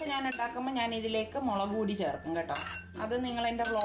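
Metal fork clinking and scraping against a glass mixing bowl while tossing sliced onion and beetroot salad, in many quick irregular taps.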